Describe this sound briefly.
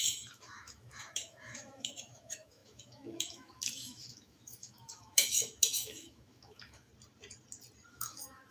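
Metal forks scraping and clinking against plates as noodles are picked up and eaten, in short, irregular bursts.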